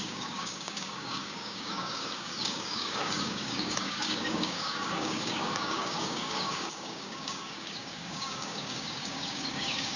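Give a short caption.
A group of guinea pigs squeaking and chattering without pause, many short high squeaks overlapping.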